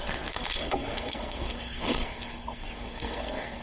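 Small, uneven clicks and light rattles of an electric fence energizer's wire leads and clip connectors being handled and untangled.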